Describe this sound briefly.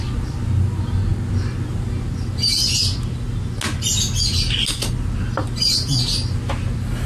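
Spring-loaded desoldering pump snapping as its plunger is released to suck molten solder off a circuit board's joints, as burnt capacitors are removed.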